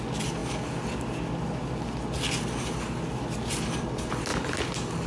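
Gloved hand mixing and rubbing crumbly flour dough in a glass bowl: faint scraping and rustling, with a few sharper clicks about four and a half seconds in.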